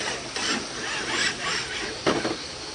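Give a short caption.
Electric motors of scale RC crawler trucks whining at low, steady pitches that shift as the throttle changes, while they crawl over rocks. Scattered clicks and knocks of the trucks against stone.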